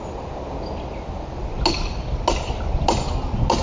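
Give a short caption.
Sledgehammer striking steel felling wedges driven into the back cut of a tree, to crush the fibres and weaken the trunk.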